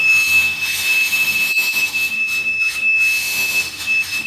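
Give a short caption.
Piezo alarm buzzer of a robot-car alarm clock sounding one continuous high tone, with brief breaks, over the running of its DC gear motors driving at full speed.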